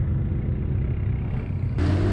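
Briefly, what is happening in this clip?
360 sprint car's V8 engine heard from the cockpit, running low and steady.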